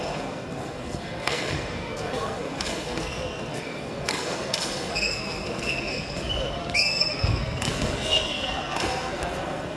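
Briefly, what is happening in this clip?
Sound of a busy badminton hall during matches: sharp racket hits on the shuttlecock at irregular intervals, short high squeaks of shoes on the wooden court floor, and a steady background of voices.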